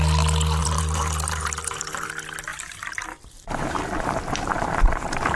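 Water pouring in a thin stream from a small can into an aluminium drink can, a trickling, splashing fill. Partway through it gives way to rustling handling noise with a soft thump about four and a half seconds in.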